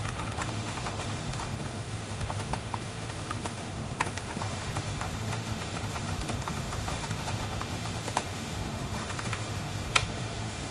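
Typing on a Razer BlackWidow V3 mechanical keyboard: many quiet, scattered key clicks, with a few sharper clacks, the loudest near the end.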